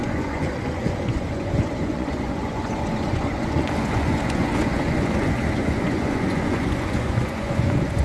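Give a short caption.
Rain falling, joined by a regional passenger train running past on the next track.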